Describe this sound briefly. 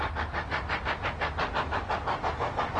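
Steam locomotive exhaust beats from a small saddle-tank engine working a passenger train.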